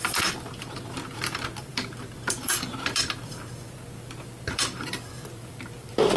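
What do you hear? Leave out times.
Irregular clicks, taps and knocks as the top plate of a Pioneer DJM-400 DJ mixer is worked loose and lifted off its circuit boards, with a few louder knocks scattered through.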